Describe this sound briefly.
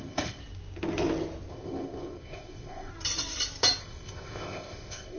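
Metal kitchen utensils clinking and scraping in several short clattering bursts.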